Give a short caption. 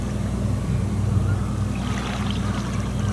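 A low, steady engine hum.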